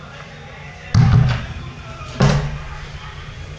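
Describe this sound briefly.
A door being handled and opened.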